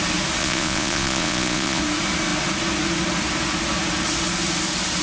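Burger patties sizzling on a very hot Lang flat-top griddle, a steady hiss, over the steady low hum of the kitchen's exhaust ventilation.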